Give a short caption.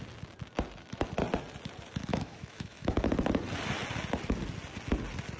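Fireworks display: sharp bangs of aerial shells bursting one after another.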